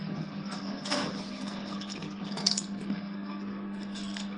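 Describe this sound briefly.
Frozen ice shapes being popped out of pop-it fidget toys and dropping into a cup, a handful of separate clinks.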